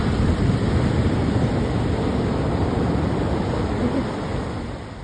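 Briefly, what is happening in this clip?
Ocean surf.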